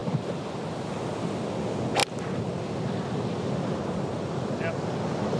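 A golf club striking a ball off the tee once, a single sharp crack about two seconds in, over steady surf and wind noise.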